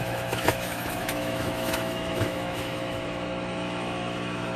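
Rustling and light clicks of waterproof over-trousers being pulled on and adjusted, in the first couple of seconds, over a steady low hum in the van's cab.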